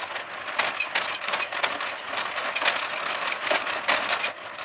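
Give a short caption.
A cordless drill turning a row of home-cut, thickly greased metal spur gears on a BBQ rotisserie drive, the gear teeth clattering and grinding with a steady high whine.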